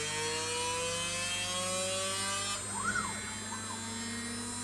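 Home-built Ooznest Ox CNC router machining 18 mm plywood: the spindle and cutter run steadily while the stepper motors whine, with a tone that slowly rises. About halfway through the sound turns hissier, and short whines rise and fall as the axes speed up and slow down.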